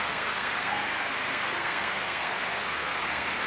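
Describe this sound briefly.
Sustained audience applause from a large concert crowd, steady throughout.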